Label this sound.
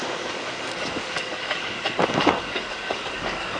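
train wheels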